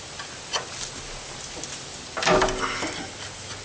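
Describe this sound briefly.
Crescent wrenches clicking and clanking on a backhoe's hydraulic hose fitting as it is worked loose: about eight sharp clicks and knocks at uneven intervals.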